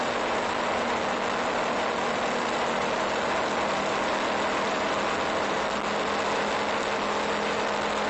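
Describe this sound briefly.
Motorcycle engine running at a steady cruising speed, mixed with loud wind rushing over the camera's microphone.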